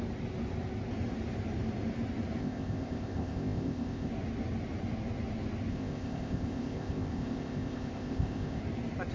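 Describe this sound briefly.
Combine harvester running steadily while harvesting corn, heard from inside the cab: a constant low drone of engine and threshing machinery.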